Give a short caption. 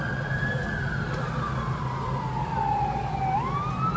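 Emergency vehicle siren in a wail pattern: each cycle rises quickly.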